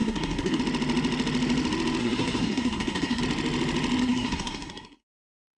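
Mercury outboard motor running steadily, a low even hum with a fast regular pulse; it cuts off abruptly about four and a half seconds in.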